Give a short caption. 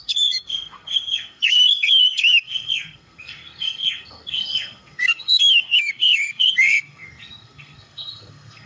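Oriental magpie-robin (kacer) singing.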